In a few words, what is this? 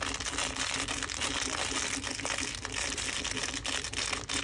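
toy rustling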